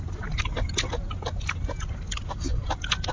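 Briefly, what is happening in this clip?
Close-up eating sounds: wet chewing and lip-smacking, heard as many quick irregular clicks, over a steady low rumble.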